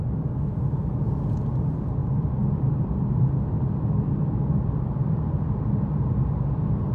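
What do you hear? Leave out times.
Car driving on the road, heard from inside the cabin.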